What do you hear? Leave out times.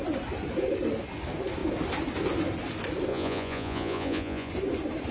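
Many domestic pigeons cooing at once, a steady overlapping chorus, with a few sharp clicks among it.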